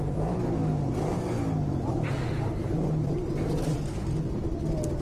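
Small pit bike engine running, its pitch rising and falling as the throttle is blipped.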